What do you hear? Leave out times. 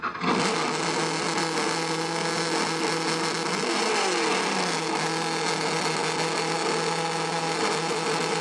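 Simulated engine sound from a Traxxas On-Board Audio module's speaker.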